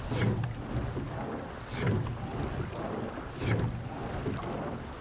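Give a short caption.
Water rushing along the hull of a men's pair rowing shell, with wind on the microphone.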